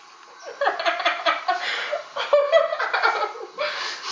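A woman laughing hard in a long run of giggles that starts about half a second in.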